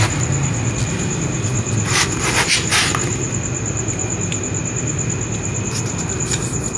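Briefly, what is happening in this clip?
Crickets trilling steadily in one high, unbroken tone.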